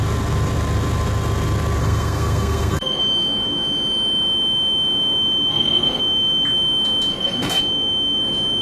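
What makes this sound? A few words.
door warning beeper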